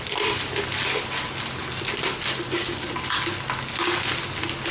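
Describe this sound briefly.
Irregular knocks, taps and clicks of gloved hands cleaning a whole redfish on a plastic cutting board, over a steady low hum.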